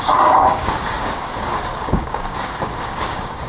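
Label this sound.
handling noise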